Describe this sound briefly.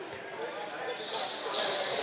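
Live game sound in a gym: a basketball bouncing on a hardwood court.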